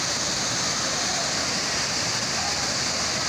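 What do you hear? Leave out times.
Waterfall: a steady rush of falling water, with crowd voices faintly underneath.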